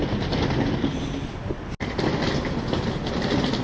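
Steady rumbling street noise at night, picked up on a body-held action camera's microphone while walking, broken by two abrupt dropouts where the footage is cut.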